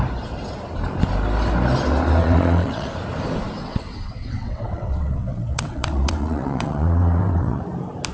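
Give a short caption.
Street traffic going by: a low rumble that swells and fades as vehicles pass.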